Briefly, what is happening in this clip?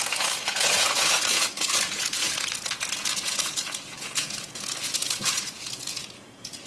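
An electric sandwich press clicks open, and melted cheese sizzles on its hot plates.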